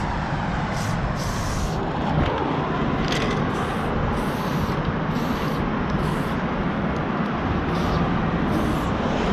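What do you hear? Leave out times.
Aerosol spray-paint can spraying in many short hisses in quick succession, over a steady low rumble.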